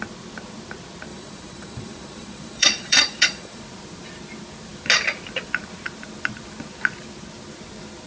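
Metal tweezers clicking and clinking against a ceramic plate: faint light ticks at first, three sharp clicks in quick succession about two and a half seconds in, then another sharp click a couple of seconds later followed by several lighter ticks.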